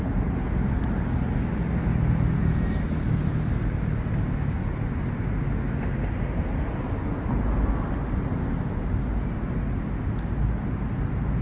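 A steady, low rumble of motor-vehicle noise mixed with outdoor background noise, even in level throughout.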